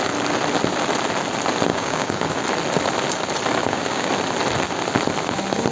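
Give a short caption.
Steady rain falling on surfaces: an even hiss of rain with many scattered sharper drop ticks.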